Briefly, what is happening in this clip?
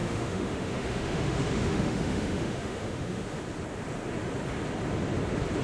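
Sea waves breaking and washing up a beach.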